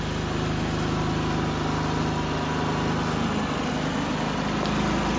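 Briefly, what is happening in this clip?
Atlas Copco P3500i petrol inverter generator running steadily, with an even engine hum.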